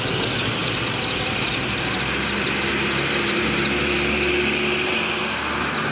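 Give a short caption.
A large flock of young domestic chicks peeping all at once, a dense, continuous chorus of short high cheeps. A low rumble comes and goes underneath.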